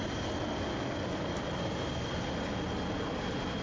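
Heavy wrecker's diesel engine running steadily with a deep, even rumble, and a thin high-pitched whine held over it.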